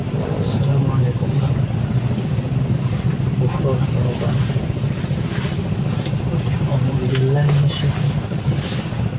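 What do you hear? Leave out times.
Night insects trilling in a steady high-pitched chorus with a fast, even pulse, over a faint low hum.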